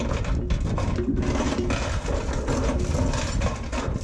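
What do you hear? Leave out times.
Heavy steel tie-down chain clinking and rattling as its links are lifted, shaken and pulled through by hand to work out a knot.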